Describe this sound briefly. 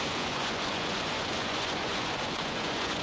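Loud, steady wind buffeting on the microphone of a moving motorcycle, with the Yamaha SR 500's single-cylinder four-stroke engine running underneath at a steady cruise.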